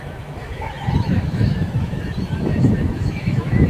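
Gusty wind buffeting a phone microphone, a low rumble that picks up about half a second in, with faint bird chirps above it.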